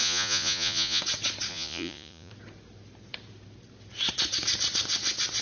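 A man doing Hannibal Lecter's hissing, fluttering lip-and-tongue slurp by mouth. It comes in two rapid bursts of about two and a half seconds each, the second starting a couple of seconds after the first ends.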